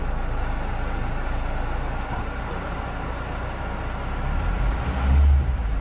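LuAZ off-road vehicle's engine running steadily, heard from inside the cabin, with a louder low rumble for about a second around four and a half seconds in.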